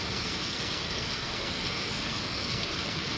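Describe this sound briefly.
Steady rush of water from a rocky mountain stream below a small waterfall.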